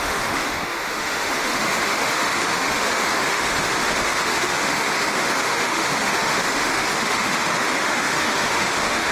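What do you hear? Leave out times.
Fast-flowing river water rushing steadily, with brief dips in level a few times.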